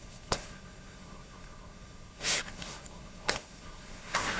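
Steady wind rumble on the microphone of a moving follow camera, with a few sharp clacks from a BMX bike and a short scraping rattle about four and a half seconds in.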